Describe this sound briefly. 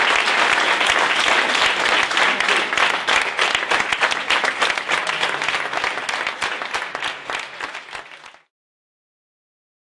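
An audience applauding steadily.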